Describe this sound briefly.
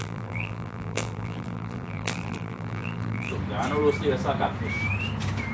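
Outdoor ambience.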